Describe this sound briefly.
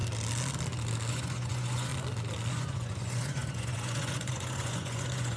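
Pulling tractor's engine running hard and steady under load, its pitch wavering.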